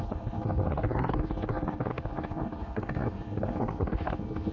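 Strong wind buffeting the microphone in uneven gusts, over the low rumble of a boat on rough sea.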